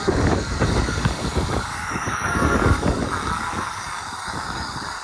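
Hiss of a portable XHDATA FM receiver tuned to a weak, distant FM station. Wind gusts buffet the microphone, heaviest in the first half.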